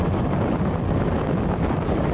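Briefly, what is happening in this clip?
Riding a small motorcycle at steady speed: wind rushing over the microphone along with the engine running evenly.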